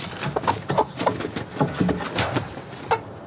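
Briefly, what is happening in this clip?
Domestic hens clucking in a wooden coop.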